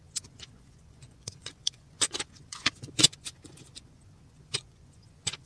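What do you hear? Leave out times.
Small plastic LEGO pieces clicking and rattling as they are handled and fitted together, in irregular clusters of short, sharp clicks.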